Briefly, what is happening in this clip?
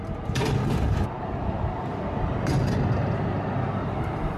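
Metal oven rack and baking tray clattering as a tray of cookies is slid into an oven.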